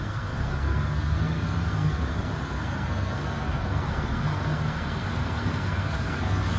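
Steady low mechanical rumble with a hum, growing louder about half a second in.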